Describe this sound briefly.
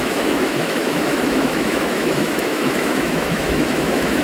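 A river flowing: a steady, unbroken rush of water.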